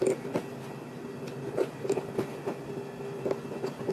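Hand-stitching leather: needle and thread worked through a leather scabbard, giving scattered light clicks and rustles at an uneven pace, the sharpest about two seconds in. A faint steady hum runs underneath.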